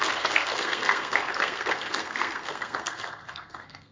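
Audience applauding, a dense run of hand claps that dies away near the end.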